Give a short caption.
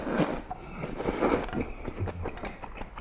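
Close-up eating sounds.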